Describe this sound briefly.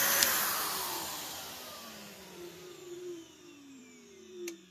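Numatic NVQ250 vacuum cleaner's motor spinning down.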